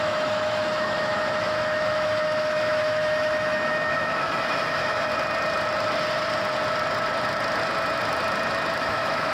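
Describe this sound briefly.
GIDUE MASTER Combat flexo label press running: a steady mechanical hum and hiss with a high, even whine of several tones.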